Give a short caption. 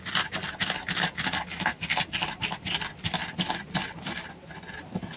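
Kitchen knife slicing a green bell pepper into strips on a wooden cutting board.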